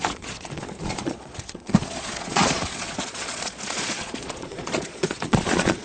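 Plastic bags crinkling and rustling as bagged items are handled and shifted about, with a few knocks. The crinkling is densest through the middle.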